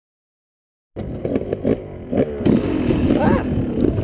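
Silence for about the first second, then a dirt bike's engine cuts in abruptly, running and rising in pitch briefly, with scattered knocks and clatter.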